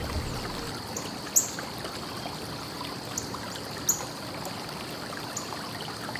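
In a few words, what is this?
metal parts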